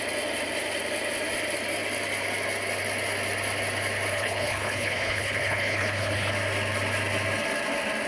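Electric woodworking band saw running with no load, its motor, wheels and blade turning with a steady mechanical sound. A low hum in it drops out near the end.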